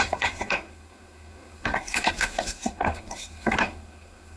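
Drawing tools handled at the sketchbook and desk: two runs of quick, light taps and clicks with a short pause between them.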